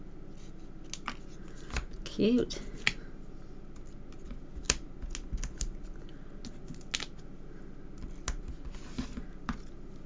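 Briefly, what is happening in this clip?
Scissors cutting out a stamped paper image: irregular short snips through the paper, one after another, with small paper rustles.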